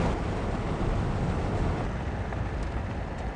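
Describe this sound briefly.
Toyota Sequoia SUV driving on a dirt road: tyre and road noise with wind rumbling on the microphone.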